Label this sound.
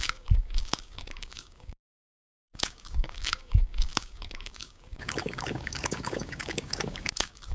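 dog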